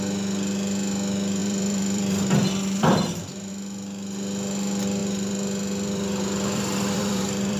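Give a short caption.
Hydraulic single-die paper plate press running with a steady hum from its motor and hydraulic pump.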